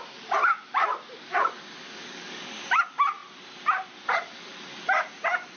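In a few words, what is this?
dog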